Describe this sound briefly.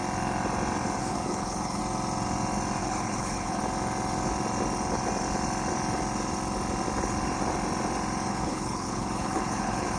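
Small boat's engine running steadily under way through choppy water.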